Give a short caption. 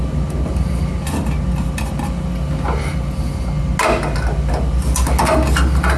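Small metal screws being turned by hand into a gas cooktop burner's heat shield, with scattered light clicks and taps of metal parts.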